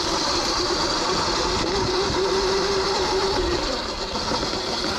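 Sur-Ron X electric dirt bike under way: a steady electric motor and drivetrain whine over rough tyre, brush and wind noise. The whine drops in pitch and fades about four seconds in as the bike eases off.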